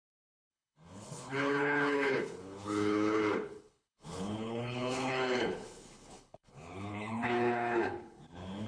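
A cow mooing: five long, loud moos in quick succession, starting about half a second in, each call falling away at its end.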